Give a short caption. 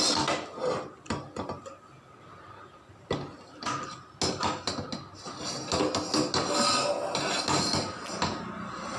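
Empty metal pressure cooker being handled and set on a stovetop.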